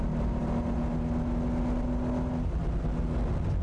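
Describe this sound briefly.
1980 Porsche 911 SC's air-cooled 3.0-litre flat-six at racing speed, heard from inside the cabin: the engine note climbs and drops again several times as the car accelerates, shifts and lifts through the corners, over steady wind and road noise.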